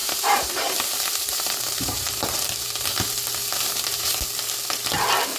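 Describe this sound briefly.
Canned mackerel and greens sizzling in a frying pan while a metal spoon stirs, scraping and clicking against the pan.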